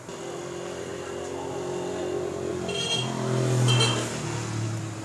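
A motor vehicle engine passing by, growing louder to a peak about four seconds in and then fading.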